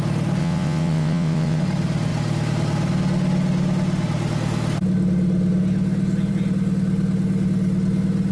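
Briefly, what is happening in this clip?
Turbocharged Honda D16 single-cam four-cylinder idling steadily.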